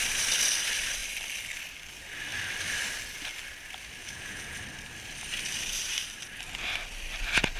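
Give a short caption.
Skis hissing and scraping over packed snow on a downhill run, with wind on the microphone, the hiss swelling and fading in surges with the turns. A faint steady high tone runs underneath.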